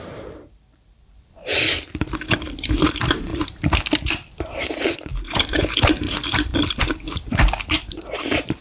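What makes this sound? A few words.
eating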